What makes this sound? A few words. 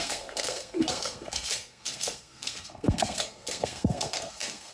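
lizard claws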